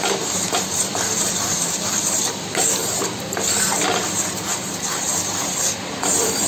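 Wooden spatula stirring cream into a thick masala in a kadhai: soft, irregular scrapes and squelches over a steady hiss, with a faint low hum underneath.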